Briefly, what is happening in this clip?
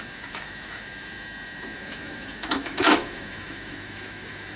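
Record turntable being handled in a quiet room.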